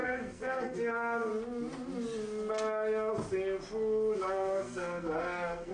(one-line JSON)
{"title": "Trauerfeier/Moarning ceremony, Hamburg, Steilshoop", "latitude": "53.61", "longitude": "10.02", "altitude": "15", "timezone": "GMT+1"}